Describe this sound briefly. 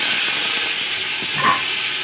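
Marinated chicken hitting hot oil in a pot.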